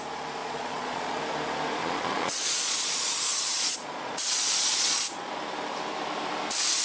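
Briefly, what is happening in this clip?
Gravity-feed spray gun spraying primer, a loud hiss of air in repeated passes that start and cut off sharply as the trigger is pulled and released, about seven in all. A lower, quieter hum fills the gaps between passes.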